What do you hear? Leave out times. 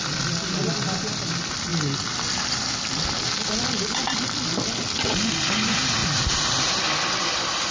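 Vegetables sizzling as they stir-fry in a metal pan on a portable gas stove, with a metal spatula clicking against the pan now and then.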